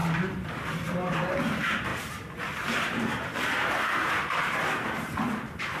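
Steel putty blades scraping wall putty across a plastered wall in repeated short strokes.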